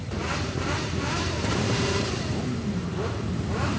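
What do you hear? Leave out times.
Several motorcycle engines revving, their pitch climbing and falling again and again.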